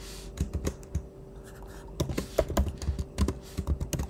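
Typing on a computer keyboard, faint: a few scattered keystrokes, then a quicker run of key clicks from about halfway in.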